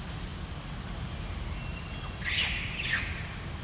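Two short, high-pitched animal calls about half a second apart, a little past the middle, over a steady high insect drone.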